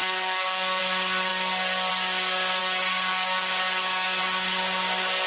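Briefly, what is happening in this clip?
T-Motor U13 100kV brushless motor turning a 29-inch three-blade carbon propeller at full throttle: a loud, steady drone with many overtones, holding its pitch throughout.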